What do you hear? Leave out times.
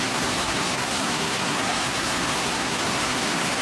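Steady rushing of a small waterfall cascading over the rocks of a creek.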